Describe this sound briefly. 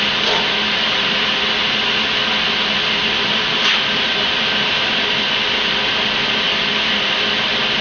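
A steady fan-like hum with a few light clicks.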